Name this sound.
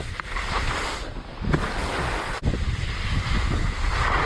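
skiing wind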